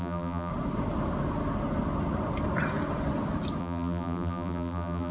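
Steady low hum inside a parked car with its engine running, with a few faint ticks and a brief soft sound about two and a half seconds in.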